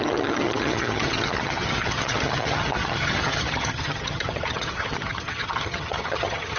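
Vinyl record surface crackle: a hiss that slowly dies away, dotted with many small irregular clicks and pops.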